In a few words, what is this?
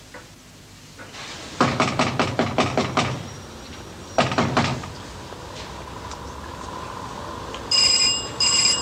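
electric bell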